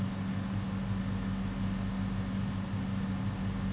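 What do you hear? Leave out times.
A steady low hum, even in level, with no other clear event.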